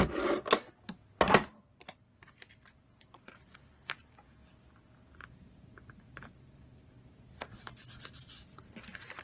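A tape runner is pulled across cardstock in about three short scraping strokes, laying adhesive. Then come scattered small clicks of paper being handled, and near the end fingers rub the mat down onto the paper cover.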